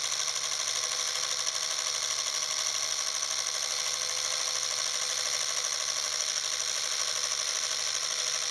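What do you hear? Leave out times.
Home-movie film projector running, a steady mechanical whir with no pauses.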